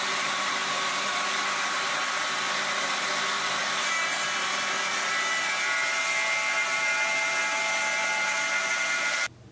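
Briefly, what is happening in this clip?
A trim router running steadily as it cuts grooves across an oak board, together with a vacuum drawing off the dust at the cutter.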